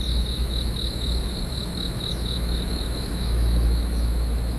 Shilin District, Taipei - Roadside
Cicadas, Dogs barking, Traffic noise, The sound of water, Sony PCM D50 + Soundman OKM II